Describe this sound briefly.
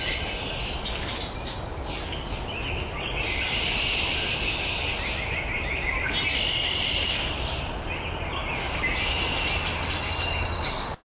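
Several songbirds singing at once, short chirped and trilled phrases overlapping one another, over a steady low rumble.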